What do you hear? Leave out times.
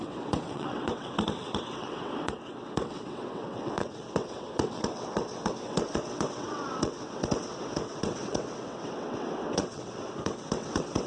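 Fireworks bursting in the sky.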